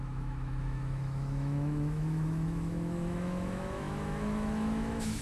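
Subaru WRX STI's turbocharged flat-four heard from on board under hard acceleration, its pitch climbing steadily, dropping on an upshift about three and a half seconds in, then climbing again. A short hiss cuts in about five seconds in.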